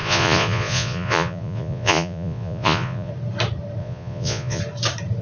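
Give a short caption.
Scattered plastic clicks and knocks as a yellow Moulinex two-slot toaster is plugged into a wall socket and its controls are worked, over a steady low hum.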